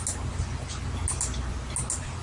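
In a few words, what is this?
computer mouse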